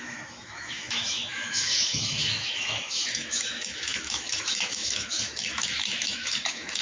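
Metal fork whisking beaten egg with chopped cabbage in a bowl: quick clinking taps against the bowl, about five a second, from about two and a half seconds in until shortly before the end.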